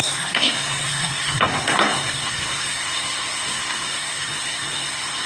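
A whole duck browning in hot ghee in a large aluminium pot, giving a steady sizzle. A few light clicks and taps come about half a second, one second and one and a half seconds in.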